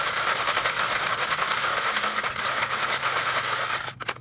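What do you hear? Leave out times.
A pile of mixed coins stirred and raked by hand in a plastic basin: three long stretches of dense jingling clatter.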